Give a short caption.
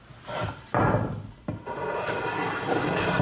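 Block plane cutting a chamfer along the edge of a pine stretcher.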